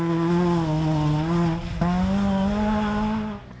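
Engine of a Renault Mégane-bodied off-road rally car running hard at high revs. The note holds steady, steps up in pitch about halfway, then cuts off shortly before the end.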